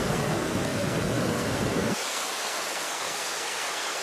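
Steady rush of a mountain waterfall. About two seconds in, it changes to the thinner, hissier rush of whitewater pouring over rocks in a creek, with less low rumble.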